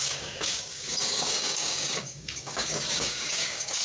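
Rustling and scraping of a small toy can and its packaging being handled and opened, with scattered small clicks.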